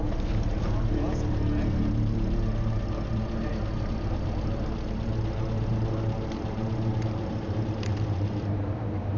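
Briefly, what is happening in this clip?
Film soundtrack of a tense street scene.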